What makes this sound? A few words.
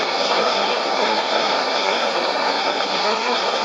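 radio static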